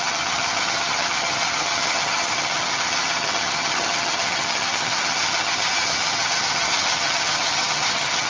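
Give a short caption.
Resistance seam welding machine running as its roller electrodes weld the seam of a sheet-metal tank shell.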